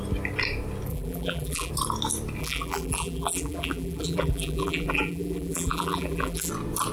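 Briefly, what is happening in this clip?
Close-miked gum chewing.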